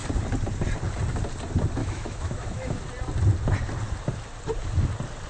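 Wind buffeting the microphone in a steady low rumble over the rush of fast, choppy river current, with a few brief knocks.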